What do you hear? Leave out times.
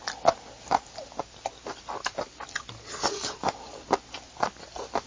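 Close-miked chewing of a mouthful of stir-fried squid and raw cabbage wrap: irregular small crunches and wet mouth clicks, the squid chewy and firm.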